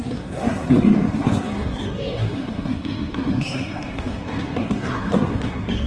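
A soccer ball kicked on a hardwood gym floor, a sharp thud about half a second in, with children's indistinct shouts and calls echoing through the hall.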